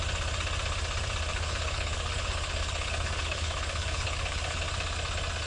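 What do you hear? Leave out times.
Sonalika tractor's diesel engine running at a steady speed, a low, even drone that does not change.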